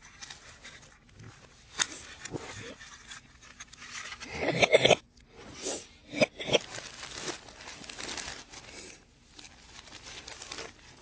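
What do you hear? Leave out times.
Pieces of a 3D puzzle being handled, pressed out and fitted together by hand: irregular small clicks, taps and short scraping sounds.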